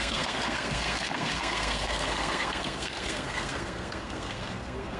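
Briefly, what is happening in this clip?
Cat hydraulic excavator with demolition crusher jaws tearing and crushing a reinforced-concrete building: continuous crunching and cracking of concrete, with rubble breaking and falling.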